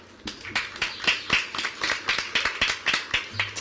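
Audience applauding: many hands clapping, starting about half a second in.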